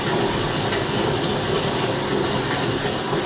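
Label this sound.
running water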